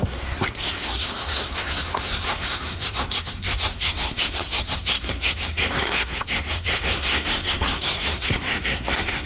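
Curry comb scrubbing a horse's fuzzy winter coat in quick, regular strokes, about five a second.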